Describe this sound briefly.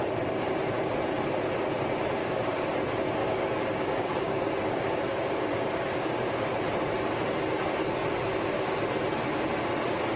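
Twin turbofan engines of an F/A-18 Hornet running steadily at takeoff power, heard from inside the cockpit with a few held tones in the noise.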